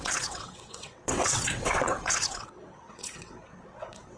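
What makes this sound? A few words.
eating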